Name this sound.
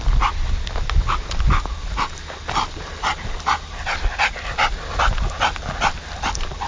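dog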